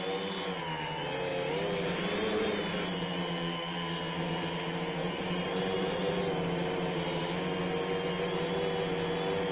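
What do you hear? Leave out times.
Quadcopter's electric motors and propellers buzzing with a steady hum in flight, heard from a camera mounted on its frame.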